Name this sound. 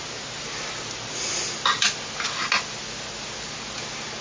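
rubber fan mounts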